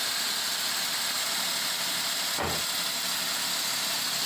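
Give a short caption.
Suzuki Alto 800's three-cylinder engine just after catching.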